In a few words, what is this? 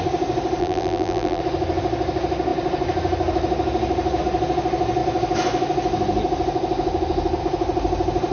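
motor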